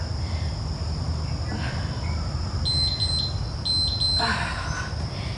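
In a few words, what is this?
interval timer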